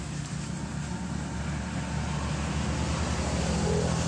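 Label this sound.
vehicle engine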